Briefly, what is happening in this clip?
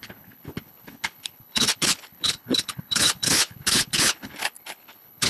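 Woodworking assembly sounds in many short, choppy bursts: pine blocks and 2x3s knocking and sliding on a table, a quick-grip bar clamp clicking as it is tightened, and brief runs of a cordless drill driving screws.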